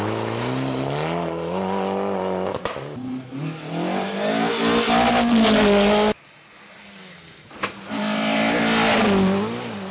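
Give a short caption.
Rally cars driven hard, one after another: each engine revs high with its pitch climbing through a gear and dropping at the shift, again and again. The sound changes abruptly several times as one car gives way to the next.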